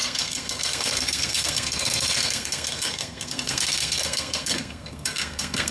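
Manual chain hoist being worked by hand, lifting the heavy cast-iron outboard support: the chain runs through the hoist with a fast, steady rattle of ratchet-like clicks. The clicking eases off about four and a half seconds in, leaving a few scattered clicks.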